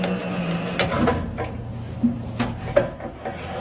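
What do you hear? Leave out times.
Twin-shaft shredder running with a steady hum. Irregular sharp clicks and knocks come as a black rubbery object tumbles on the turning cutters without being pulled in.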